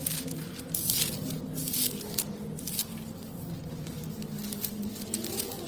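Rustling and crackling close to a clip-on microphone, over a steady low hum.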